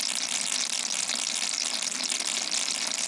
Sound effects > Animals
crayfish into cooler 1
Freshly caught Crayfish in a cooler, and their crackling words. Des écrevisses fraîchement pêchées dans une glacière, et leur langage de cliquetis et crépitements.
glaciere, crayfish, fishing, gambero, water, cooler, clicking, crackling, field-recording, crackle, crepitement, ecrevisse